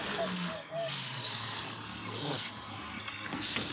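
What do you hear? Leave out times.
Automated side-loader garbage truck's engine running, its revs rising and falling several times, with air-brake hisses and short, high squeals at intervals.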